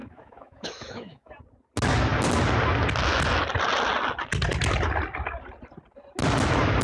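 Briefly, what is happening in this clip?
Batteria alla bolognese firework display: rapid strings of firecracker reports that go off like machine-gun fire. Three loud bursts come with short pauses between them.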